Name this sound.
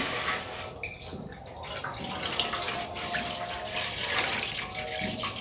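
pouring water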